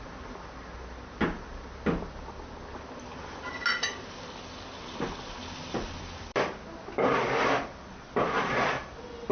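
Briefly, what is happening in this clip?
Metal fork clinking and scraping against a frying pan while food fries in bubbling oil.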